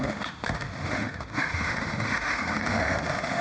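Skateboard wheels rolling over rough asphalt with a steady gritty noise, with two sharp clacks of the board about half a second in.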